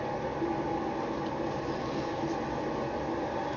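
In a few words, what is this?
room hum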